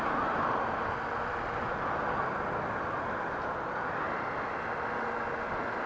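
Honda XRE 300's single-cylinder engine running steadily as the motorcycle rides along, under a steady rush of wind noise on the helmet camera's microphone.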